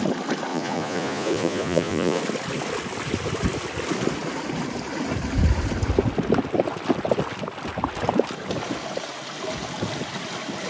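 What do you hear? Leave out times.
Running water pouring and splashing over a mass of grapes in a stainless steel bowl as they are rinsed, a steady splashing rush.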